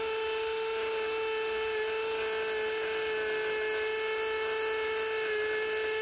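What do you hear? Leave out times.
Flex FX1231 24-volt compact cordless hammer drill hammer-drilling a hole into a concrete paving block.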